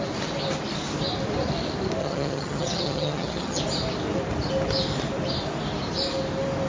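Palm squirrel giving a series of faint, short, high chirps, irregularly spaced and coming more often in the second half.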